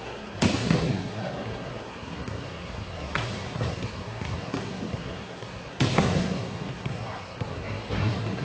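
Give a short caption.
Volleyballs being hit hard in warm-up on an indoor court.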